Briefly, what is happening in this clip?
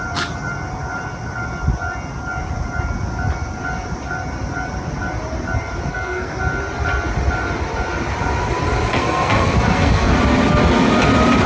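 Nagano Electric Railway 8500-series electric train (ex-Tokyu stainless commuter car 8516) passing close by. Its traction motors whine in a steadily rising pitch as it picks up speed, with wheel clicks over the rail joints.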